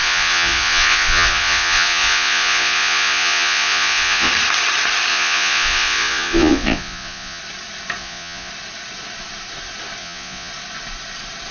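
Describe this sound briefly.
Chicken pieces sizzling loudly in hot oil in a wok, with the clicks and scrapes of a wooden spatula stirring them.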